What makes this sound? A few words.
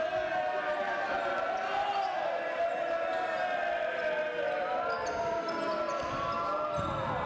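group shouting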